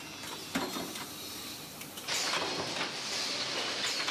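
Paint brush ferrule making machinery running: steady mechanical noise with a single sharp clunk about a second in. About halfway through it turns into a louder steady hiss with a few short high chirps.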